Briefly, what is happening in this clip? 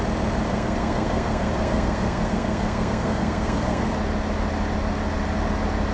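BMW X7 xDrive40d's 3.0-litre straight-six diesel idling steadily.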